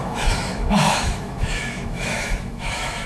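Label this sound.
breathing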